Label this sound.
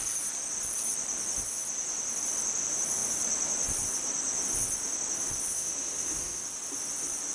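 insects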